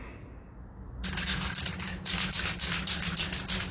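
After about a second of quiet, a run of irregular crackling and clicking handling noises starts, with a steady low hum underneath. It is the sound of plastic sheeting and foam pieces being handled around a car hood laid on a plastic-covered stand.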